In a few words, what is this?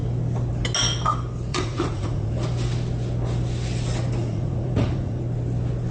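spoon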